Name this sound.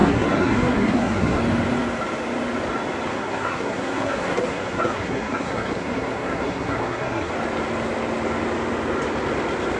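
excavator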